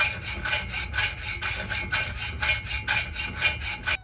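Hacksaw cutting through rigid metal conduit in quick, even back-and-forth strokes. The sawing cuts off suddenly near the end.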